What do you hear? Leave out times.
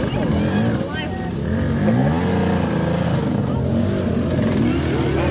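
Dirt bike engine revving up and down again and again as the bike is worked through thick mud, with people's voices over it.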